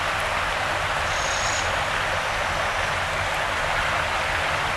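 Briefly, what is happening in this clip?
Yarra River water running with a steady rushing hiss.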